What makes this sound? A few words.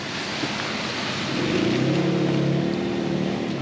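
vehicle engine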